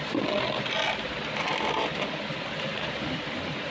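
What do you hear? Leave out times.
Wooden cricket bats being handled: a dozen or so sharp knocks and clacks at irregular intervals, some with a short ringing tone, over a steady background hiss.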